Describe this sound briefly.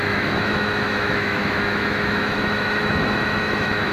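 HobbyZone Champ RC plane's small electric motor and propeller whining steadily at a held pitch, heard close from a camera on the airframe, with rushing wind noise over the microphone.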